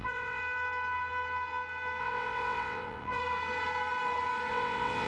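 WAP-5 electric locomotive's horn sounding two long blasts as it approaches at speed; the second blast drops in pitch as the locomotive passes, with the rush of the train rising underneath.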